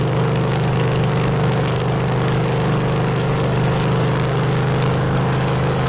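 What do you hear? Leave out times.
Craftsman garden tractor's Kohler Command CV20S V-twin engine running steadily at speed.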